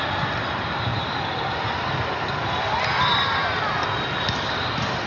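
Volleyball game in a large sports hall: a steady crowd hubbub with occasional ball hits, and a few sneaker squeaks on the court about three seconds in.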